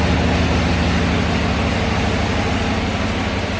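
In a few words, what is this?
truck engine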